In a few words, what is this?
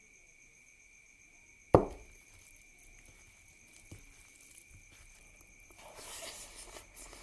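bowl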